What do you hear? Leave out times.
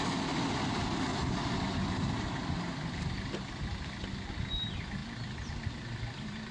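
A road vehicle passing close by.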